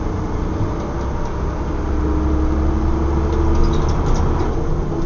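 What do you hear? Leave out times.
Interior sound of a Dennis Trident double-decker bus with a Plaxton President body on the move: the engine and drivetrain run with a low hum, and their pitch rises and falls several times as the bus pulls away, accelerates and slows.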